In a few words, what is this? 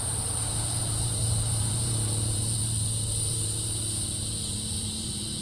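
cicada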